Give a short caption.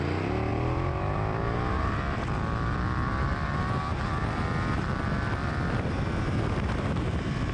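KTM 1290 Super Duke R Evo's V-twin engine pulling under acceleration.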